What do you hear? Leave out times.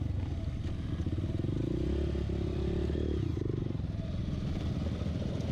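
Dirt bike engine heard close up from on board while riding.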